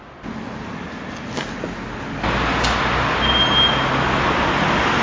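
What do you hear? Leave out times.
Street traffic noise.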